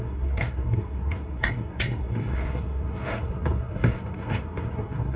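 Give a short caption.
Plastic CD jewel case clicking and tapping under the fingers as the paper booklet is pried from its front tabs and slid out, with a light rub of paper. Scattered small clicks.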